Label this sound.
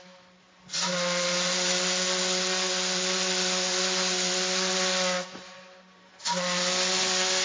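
steam whistle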